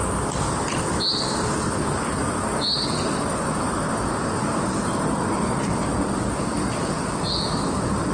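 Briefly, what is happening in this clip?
Crickets trilling steadily at a high pitch.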